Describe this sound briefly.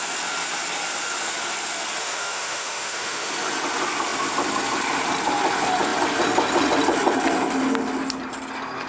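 Jonsered electric band sawmill cutting a board from a beam.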